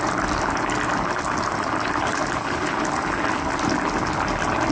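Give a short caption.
Tomato broth simmering in a wide steel pan, a faint steady bubbling.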